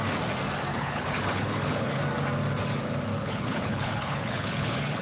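Demolition-derby pickup truck engines running loud and steady, several at once, as the trucks push against each other.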